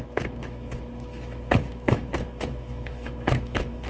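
A deck of tarot cards being shuffled by hand: a faint, irregular run of short card taps and snaps.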